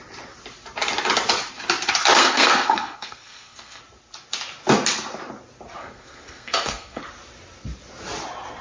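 A paper flour bag being handled, rustling and crinkling, loudest a second or two in, followed by a few sharp knocks as things are set down on the granite countertop.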